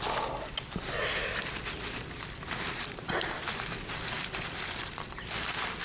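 Dry grass rustling and crackling as hands rummage through a quail's grass nest to gather the eggs, irregular, with a few small sharp clicks.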